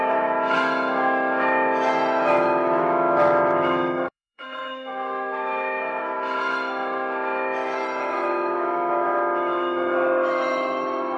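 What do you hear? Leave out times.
Bells ringing, many overlapping tones sustained together.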